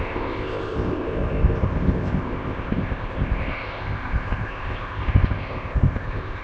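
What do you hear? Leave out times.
Airbus A350-1000's twin Rolls-Royce Trent XWB turbofans at takeoff thrust on the takeoff roll.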